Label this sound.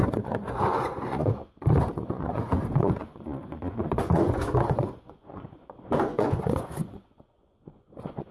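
handling noise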